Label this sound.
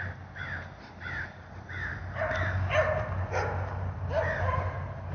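crow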